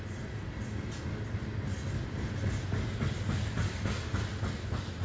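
Coal train hopper cars rolling past, a steady low rumble of wheels on rail; from about halfway through the wheels click quickly over rail joints, several clicks a second.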